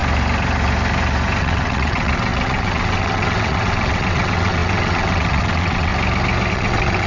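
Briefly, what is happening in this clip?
Yanmar Ke-4 compact tractor's diesel engine idling steadily.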